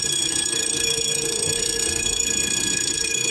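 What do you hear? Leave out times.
Railway level-crossing warning bell ringing continuously, signalling an approaching train.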